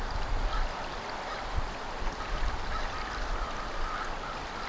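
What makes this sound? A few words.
stream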